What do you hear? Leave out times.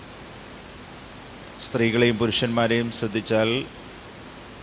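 A man's voice speaking into a microphone.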